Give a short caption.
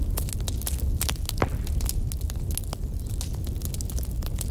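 Irregular crackling clicks over a steady low rumble.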